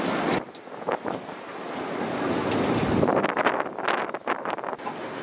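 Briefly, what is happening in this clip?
Food being grated by hand on a metal box grater: a long run of quick, rasping strokes.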